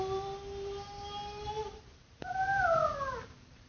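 A small child's voice chanting two long drawn-out notes: the first held steady for about two seconds with a slight rise, the second higher and sliding down. A single sharp tap falls between them.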